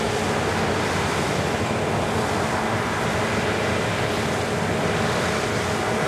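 Combine harvester threshing rapeseed: a steady, dense rushing roar of machinery with a faint engine hum underneath, fading out at the end.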